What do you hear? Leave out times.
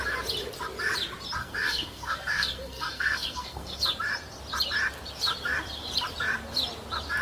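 Birds calling continuously.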